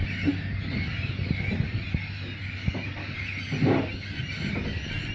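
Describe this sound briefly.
A colony of black-headed gulls calling continuously, many birds at once forming a steady chorus.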